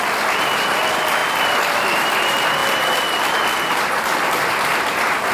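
Audience in a hall applauding steadily: many people clapping at once.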